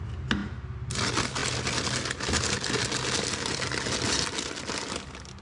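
Thin plastic bag crinkling and rustling for about four seconds as cotton balls are pulled out of it, after a couple of light knocks near the start.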